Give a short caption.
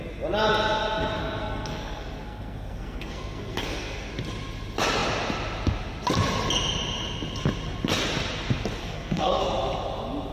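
Badminton rally: irregular sharp clicks of rackets striking the shuttlecock, mixed with thuds of players' footsteps on the court floor.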